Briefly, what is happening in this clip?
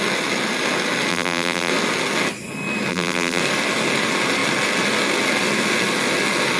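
Steady hiss of the alcohol burner heating a small model alpha-type Stirling engine.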